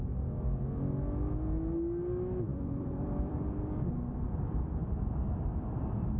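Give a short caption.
Porsche 991 GT3's naturally aspirated flat-six heard from inside the cabin under acceleration.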